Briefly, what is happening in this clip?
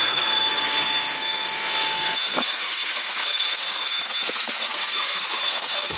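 Dyson V7 Animal+ cordless stick vacuum running on its lower power setting, a steady motor whine.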